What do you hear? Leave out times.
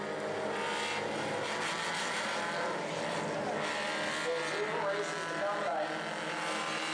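A pack of Bomber-class stock cars racing together on a short oval, several engines running hard at once, their pitches rising and falling as the cars pass and change throttle.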